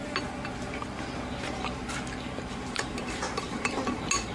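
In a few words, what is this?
cutlery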